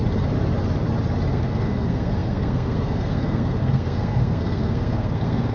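Motorboat engine running steadily while the boat is under way, a constant low hum.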